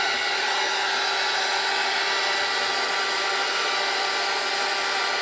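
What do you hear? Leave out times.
Craft heat tool running steadily, blowing hot air to dry a layer of watercolor paint. It makes an even rush of air with a steady motor whine.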